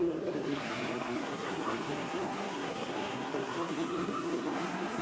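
Fire engine under way, heard from inside the cab: steady engine drone and road noise, with the siren wailing, its pitch falling and then rising again about halfway through.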